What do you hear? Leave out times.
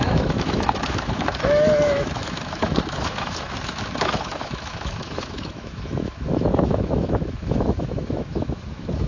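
A small wooden cart drawn by two rams rolling and rattling over cobblestones, with the rams' hooves and the walkers' footsteps.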